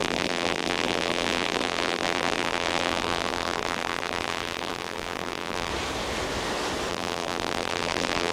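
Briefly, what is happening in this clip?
Sea surf washing in the shallows.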